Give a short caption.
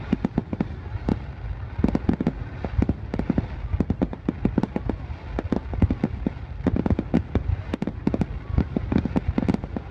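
Fireworks display.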